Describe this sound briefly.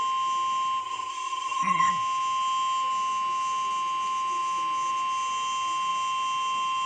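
NOAA Weather Radio / Emergency Alert System 1050 Hz warning alarm tone.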